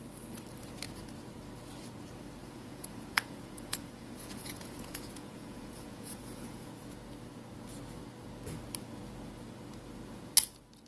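Handling noise as a smartphone's metal frame is eased off the phone's internals: scattered small clicks and taps of parts knocking together, the loudest about ten and a half seconds in, over a faint steady hum.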